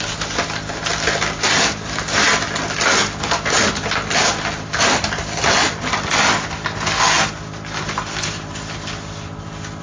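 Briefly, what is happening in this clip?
Packaging being unwrapped by hand.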